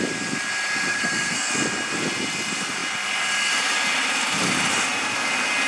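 Tractor engine running at a distance, with uneven low rumbling surges over a faint steady whine.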